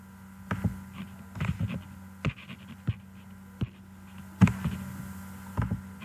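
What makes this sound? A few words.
computer mouse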